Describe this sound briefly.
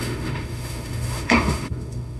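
Needle-nose pliers working a cotter pin in a castle nut on steering linkage: faint metal ticks.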